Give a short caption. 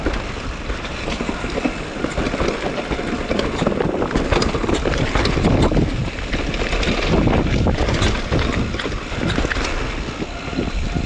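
Mountain bike riding fast down a rough downhill trail: wind buffeting the microphone over a steady rumble of tyres on dirt and rock, with frequent rattles and clicks from the bike.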